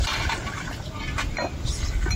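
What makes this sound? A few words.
clinks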